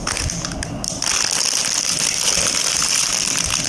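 Thin plastic bread-bun wrapper crinkling as the bun is worked out of it. The crackling starts about a second in and carries on steadily.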